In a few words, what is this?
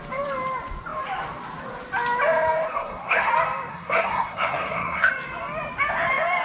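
beagle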